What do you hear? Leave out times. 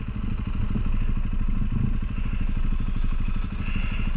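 Off-road motorcycle engine running steadily, its rapid firing pulses continuous, with a few knocks and some rattle over it.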